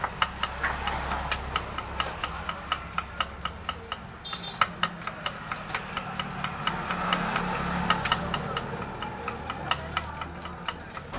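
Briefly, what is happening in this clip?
Large knife slicing red onion into thin rings.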